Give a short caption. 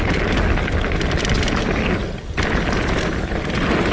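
Wind buffeting an action camera's microphone as a mountain bike rolls fast down a dirt singletrack, with the rumble of the knobbly tyres on the dirt; the noise surges and eases throughout.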